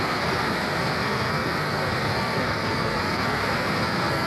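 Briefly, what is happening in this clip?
Fast-flowing river rushing over rapids: a steady, even rush of water.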